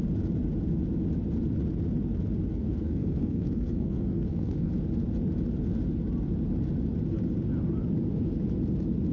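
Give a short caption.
Cabin noise of a Boeing 737-800 on its takeoff roll: the CFM56-7B engines at takeoff thrust and the runway rumble blend into a loud, steady, deep roar heard from inside the cabin.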